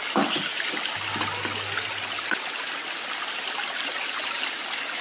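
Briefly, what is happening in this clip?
Stone pestle knocking and grinding in a stone mortar (ulekan and cobek), crushing whole chilies and garlic into sambal.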